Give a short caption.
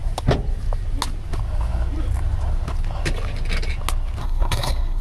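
A plastic toy package being worked at by hand as it resists opening, with scattered sharp plastic clicks and knocks close to the microphone. A steady low rumble runs underneath.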